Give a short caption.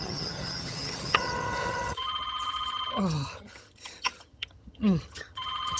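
Crickets chirping in a steady night background.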